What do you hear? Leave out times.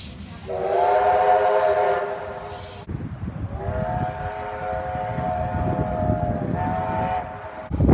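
Train horns sounding in a string of separate clips.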